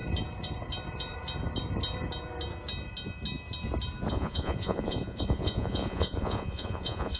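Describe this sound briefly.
RACO mechanical railroad-crossing bell ringing on and on with the flashing signals, over heavy low rumbling that swells and fades.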